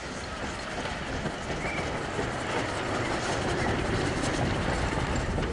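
ČSD class 423.0 steam tank locomotive passing close by under steam, with the rumble of its running gear on the rails. It grows louder to a peak about three and a half to four and a half seconds in, then eases off.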